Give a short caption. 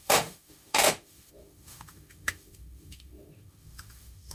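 Hard plastic pencil box and its small plastic parts handled on a table.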